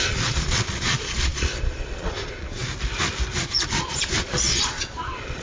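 Chef's knife slicing repeatedly into a red onion on a plastic cutting board: quiet, crisp cuts, with faint squeaks from the onion layers against the blade.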